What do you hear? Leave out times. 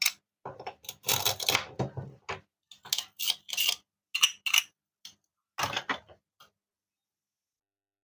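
Plastic toy fruit and vegetable halves being pulled apart and pressed back together: crackling rips of their hook-and-loop fasteners, with clicks and taps of plastic on a wooden cutting board.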